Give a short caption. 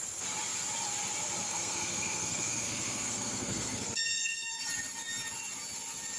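T.36 sawmill band saw ripping a kecapi (santol) log lengthwise into a beam: a steady high-pitched whine over the hiss of the blade in the wood.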